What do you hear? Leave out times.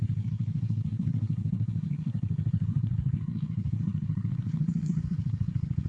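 Motorbike engine running steadily at cruising speed, heard from the rider's seat as a low, even hum.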